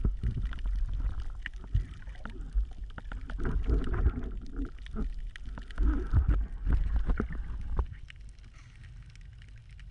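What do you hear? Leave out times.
Underwater noise picked up through a camera housing on a speargun as the diver swims: a low rumble of water moving past.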